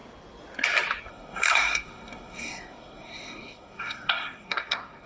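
Scattered sharp metallic clicks and clinks from tools on the Saab B204 engine as its crankshaft is turned by hand to check that the pistons and crank move smoothly: two close together about a second in, another near two seconds, then a cluster of four about four to five seconds in.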